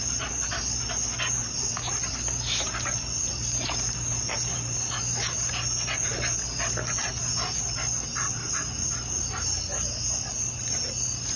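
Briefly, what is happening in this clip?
An American Bully and a mastiff play fighting, mouthing and scuffling with many short clicks throughout, over a steady low hum.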